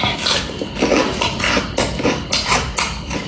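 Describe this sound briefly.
A person eating chicken and cucumber: chewing and biting, with many short crunches and clicks at an uneven pace.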